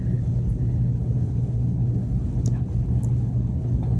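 Steady low background hum of the room, with a few faint small ticks as cotton fabric patches are handled on a wooden table.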